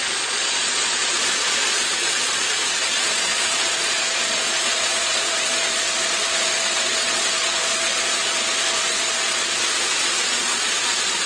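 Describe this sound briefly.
Vacuum cleaner running steadily and loudly, an even rushing noise with a faint whine that comes and goes.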